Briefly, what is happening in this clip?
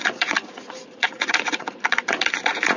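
Small hand plane shaving across a hardwood slab tabletop, trimming inlaid bow-tie keys flush.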